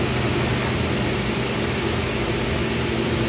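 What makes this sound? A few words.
table saw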